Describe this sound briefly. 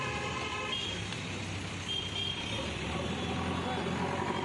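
Road traffic with vehicle horns.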